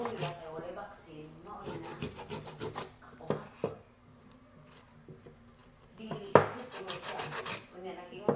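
Quick rasping strokes of something rubbed hard by hand against the bottom of an upturned metal cooking pot. The strokes come in spells with a quieter gap in the middle, and there is a sharp knock about six and a half seconds in.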